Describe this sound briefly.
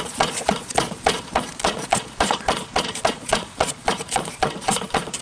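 Cleaver chopping red chilies on a round wooden chopping board.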